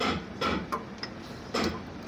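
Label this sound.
gearbox shift rail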